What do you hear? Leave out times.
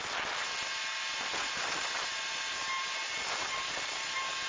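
Fast-forwarded dockside ambience: a dense, steady hiss full of rapid clicks and crackles, with a few thin high whines running through it.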